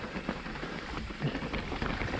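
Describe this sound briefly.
A mountain bike ridden fast downhill, heard from a helmet camera. Tyres rumble over dirt, roots and rocks, the bike rattles and knocks with many quick clicks, and wind rushes over the microphone.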